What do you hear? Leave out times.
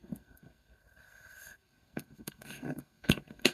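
Plastic Lego bricks clicking and clattering in small clusters as they are picked up, handled and pressed together.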